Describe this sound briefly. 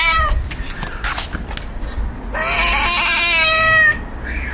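Ginger-and-white stray cat meowing for attention.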